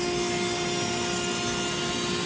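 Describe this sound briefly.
Router spindle of a Zenbot CNC machine running steadily while it surfaces a board flat. It gives an even whine at a constant pitch over a background of rushing noise.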